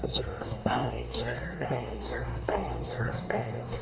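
A woman whispering close to the microphone: soft, breathy whispered speech with short sibilant hisses.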